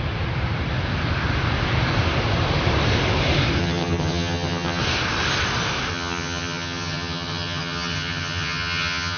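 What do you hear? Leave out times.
Boeing P-8A Poseidon's two CFM56 turbofan jet engines rushing during its landing roll-out.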